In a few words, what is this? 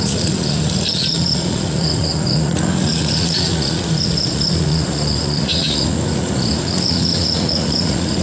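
insects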